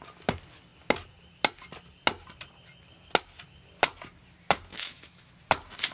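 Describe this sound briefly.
A hand tool striking repeatedly in a steady working rhythm.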